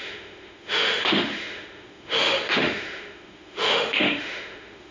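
Squat jumps: a hard breath out on each jump and the knock of trainers landing on a tiled floor, repeated about every one and a half seconds, three times, with a fourth starting at the end.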